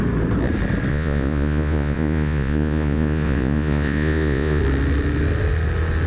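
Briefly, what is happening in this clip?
Motorcycle engine heard from the rider's seat, its note rising and falling repeatedly as the bike accelerates and eases off, over a steady rush of wind.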